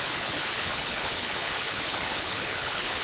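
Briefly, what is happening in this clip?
Large Tesla coil firing.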